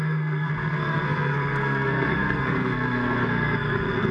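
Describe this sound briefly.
Motorcycle engine and exhaust running.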